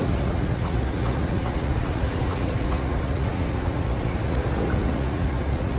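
Steady wind noise and low rumble on a cruise ship's open upper deck.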